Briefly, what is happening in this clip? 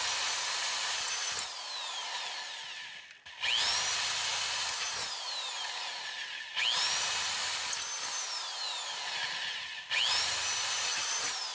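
An old electric drill with a 1/4-inch bit is widening holes in a tin can. It makes five short runs, each whining up to speed and winding down as it stops.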